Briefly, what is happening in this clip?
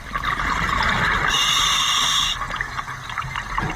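Scuba diver breathing through an open-circuit regulator underwater.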